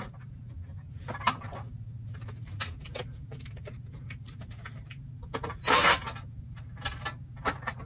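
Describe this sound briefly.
Bolts coming out of a dehumidifier's sheet-metal blower bracket: a few short, loud bursts from a cordless impact driver, with scattered clicks, clinks and rubbing as the metal parts are handled.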